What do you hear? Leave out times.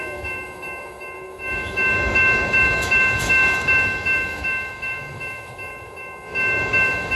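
Freight train of autorack cars rolling past: rumbling and rhythmic clacking of the wheels, swelling and fading in waves, with a steady high-pitched ringing tone held through much of it.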